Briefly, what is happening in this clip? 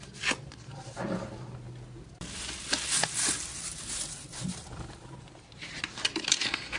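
Paper packaging being handled: rustling and crinkling of a paper envelope and a paper warranty card, with small taps and clicks.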